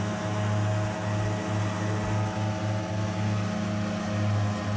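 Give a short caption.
Several gas-powered backpack leaf blowers running together while blowing leaves, a steady engine drone over a rush of air.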